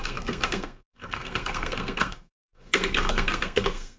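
Typing on a computer keyboard: three quick runs of keystrokes separated by short pauses, as shell commands are entered.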